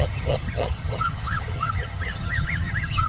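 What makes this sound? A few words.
goose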